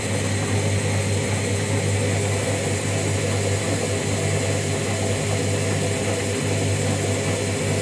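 Candy Grand'O Vita washing machine heating the water to 90 degrees on an empty boil wash: a steady low hum with an even hiss. A sharp click comes near the end, after which the sound cuts off.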